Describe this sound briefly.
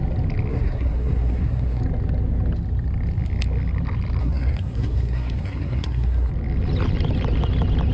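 Fishing boat's engine running with a steady low rumble.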